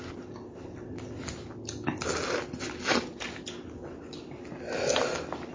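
Boiled crawfish being peeled by hand and eaten close to the microphone: scattered cracks and crackles of the shells breaking, with chewing.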